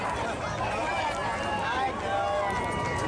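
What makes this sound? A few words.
children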